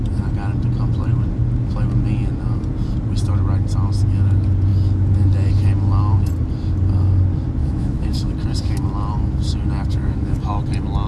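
Steady low rumble of a vehicle's engine and road noise heard from inside the passenger cabin, with people talking over it.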